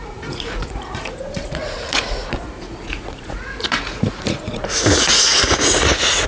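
Close-up eating sounds: chewing, with a few sharp clicks of forks against plates. Near the end comes a loud slurp of chowmein noodles lasting about a second and a half.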